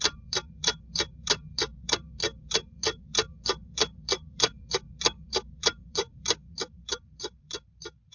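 Steady, clock-like ticking, about three ticks a second, over a faint low hum, closing out a rock recording; the ticks fade away near the end.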